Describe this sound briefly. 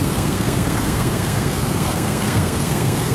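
Fast mountain river rushing through whitewater rapids over boulders, a steady unbroken rush of churning water.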